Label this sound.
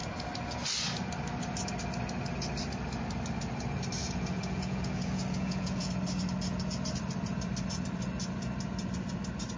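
diesel locomotive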